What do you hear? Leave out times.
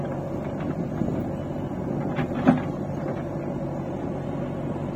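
Diesel engine of a JCB 3DX backhoe loader running steadily as it loads soil into a tractor trailer.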